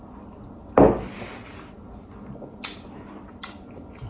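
A drinking glass set down on a wooden table: one sharp thud about a second in that dies away quickly, followed by a few faint small clicks.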